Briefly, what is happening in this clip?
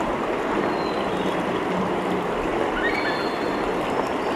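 Steady rush of flowing creek water, with scattered short bird calls over it.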